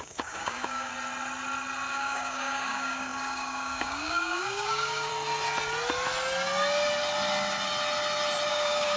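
Small electric motors driving the three propellers of a homemade model airboat whine as they spin up. The pitch steps up about three and a half seconds in and again about two seconds later, then holds high, with a few clicks near the start.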